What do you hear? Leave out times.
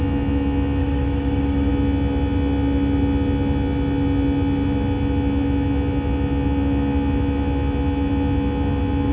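Steady cabin roar of an Airbus A321-212 climbing through cloud after takeoff, from its CFM56 turbofan engines and the rushing air. Several constant hum tones run through it, and there are a few faint ticks.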